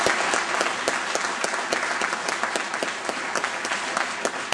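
Audience applauding: many hands clapping densely, easing off slightly near the end.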